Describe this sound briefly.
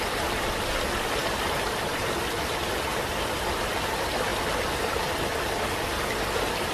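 Steady rushing water, an even hiss that holds unchanged throughout.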